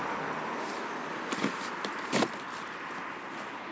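Cardboard packaging rustling and tearing as it is pulled off a stainless steel exhaust silencer. Two sharp knocks come about one and a half and two and a half seconds in as the silencer is handled.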